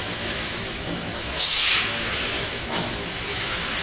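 Rubbing strokes on a chalkboard: a few short scratchy hisses, the longest and loudest about one and a half seconds in.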